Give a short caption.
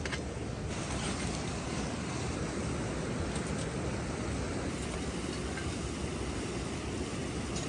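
Steady rush of river water pouring over a low weir.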